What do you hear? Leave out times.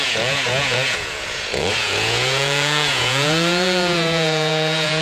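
Gas chainsaw bucking tamarack logs.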